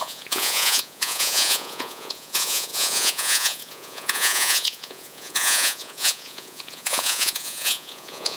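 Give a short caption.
Kitchen utensils scraping and clinking against kitchenware in about a dozen short, irregular strokes, over a faint steady hum.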